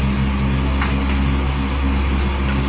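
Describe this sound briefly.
Steady machine hum with a hiss, holding at one level throughout.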